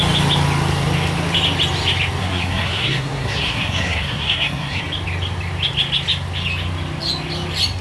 本福村, Liuqiu Township - Birds singing
Birds singing, Traffic Sound
Zoom H2n MS +XY